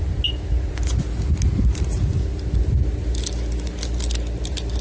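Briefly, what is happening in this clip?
Light clicks and rattles of a Volkswagen Passat key fob being handled.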